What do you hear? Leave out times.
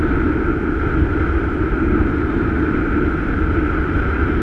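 Steady rush of airflow over the action camera and its housing while flying under a paraglider.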